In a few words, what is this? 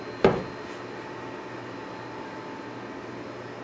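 hum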